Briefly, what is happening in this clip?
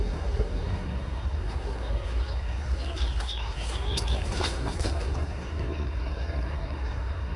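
Outdoor bankside ambience.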